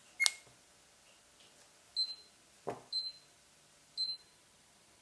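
AKASO EK7000 action camera's photo self-timer: a couple of clicks, then three short high beeps about a second apart counting down from three, then a brief shutter sound as the photo is taken.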